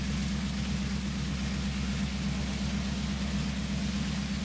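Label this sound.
fire pump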